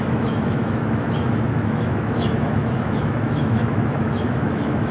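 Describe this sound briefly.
Steady outdoor background noise of traffic, a constant low hum.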